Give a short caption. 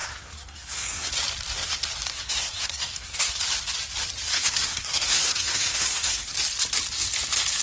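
Crunching and rustling of dry fallen leaves, as of footsteps through deep leaf litter: a dense run of irregular small crackles with a low rumble underneath.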